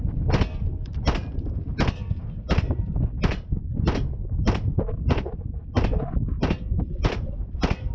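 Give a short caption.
A DIY Mac-style 9mm upper firing single shots in a steady string.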